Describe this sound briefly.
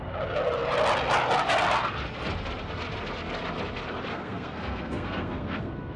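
Jet noise from a Spanish Air Force F/A-18 Hornet's twin F404 turbofans in display flight, swelling and fading in waves, with a shifting, sweeping tone as the jet moves across the sky.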